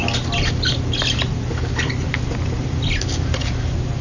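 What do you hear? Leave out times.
Plastic lanyard string squeaking and rustling against the fingers as the strands are pulled and straightened: a string of short, irregular squeaks and scratches.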